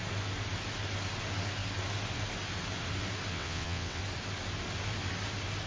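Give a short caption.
N-gauge model passenger train running along its track.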